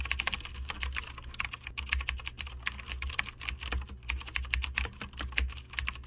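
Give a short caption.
Mechanical computer keyboard being typed on fast and without pause, a dense run of key clicks over a steady low hum.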